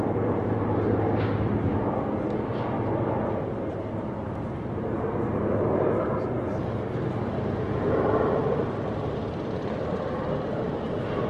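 Outdoor ambience: a steady low engine rumble with indistinct voices in the background, swelling twice in the second half, and a few faint knocks.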